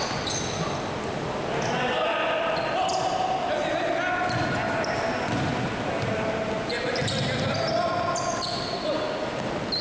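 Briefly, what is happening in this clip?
Basketball bouncing on a wooden court floor, with players' voices calling out, echoing in a large sports hall.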